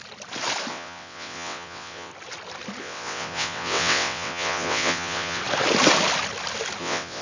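Water rushing and splashing along a sailing boat's hull, a steady hiss that swells in about three surges and drops away near the end.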